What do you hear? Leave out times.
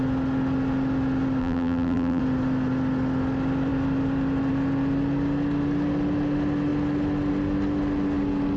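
Snowmobile engine running at a steady cruising speed, its pitch drifting slightly up and down as the engine speed changes.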